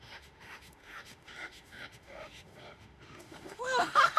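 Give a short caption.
A person laughing briefly.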